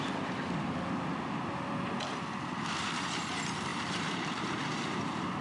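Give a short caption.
Kobelco tracked excavator running hard while its bucket tears into a wood-frame house, with repeated cracks and crashes of splintering timber and falling debris over the steady machine noise.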